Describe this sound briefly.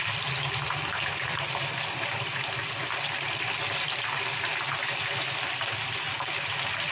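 Stuffed tofu pieces frying in hot cooking oil in a wok.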